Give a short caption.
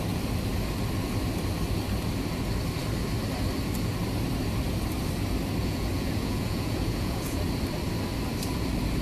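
Steady cabin noise inside an Airbus A320neo airliner descending through cloud: the engines and the rush of air along the fuselage make a constant low roar, with a faint steady hum above it.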